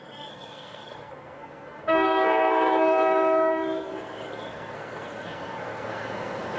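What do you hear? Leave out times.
NJ Transit ALP-45DP locomotive sounding its horn on approach.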